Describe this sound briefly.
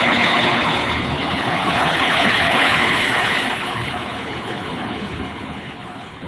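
An NIR Class 4000 diesel multiple unit passes close by at low speed: loud, steady running of its underfloor engines, with wheels on rail and a little clickety-clack.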